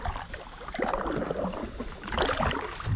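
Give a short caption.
Water splashing and lapping around a stand-up paddleboard as it is paddled, in irregular splashes of paddle strokes.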